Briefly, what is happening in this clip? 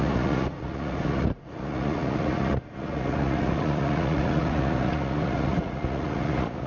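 Small boat's outboard motor running steadily at cruising speed, with wind noise on the microphone and a few brief dips in the level.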